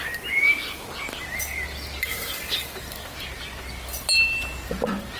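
A metal teaspoon clinking against a metal tea tin as loose black tea is scooped out, a few scattered clicks with one ringing ping about four seconds in. Birds chirp in the background.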